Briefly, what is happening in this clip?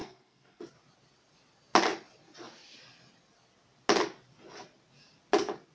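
A plastic marker flipped repeatedly onto a wooden tabletop.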